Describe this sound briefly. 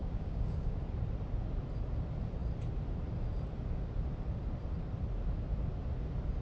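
Steady rush and low rumble of fast, churning water flowing out below a dam.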